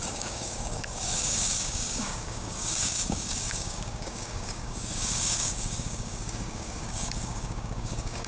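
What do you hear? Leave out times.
Rustling and crackling of a nylon hay net dragged over the dry straw of a round hay bale, in repeated bursts as it is tugged into place, with a few sharp clicks and a low steady hum underneath.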